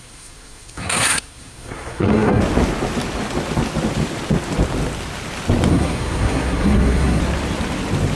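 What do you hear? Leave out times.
Thunderstorm: steady rain falling.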